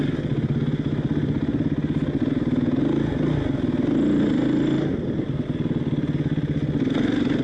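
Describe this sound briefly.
Enduro dirt bike engine running at low revs while the bike crawls over a rocky riverbed, its pitch rising and falling a little with the throttle.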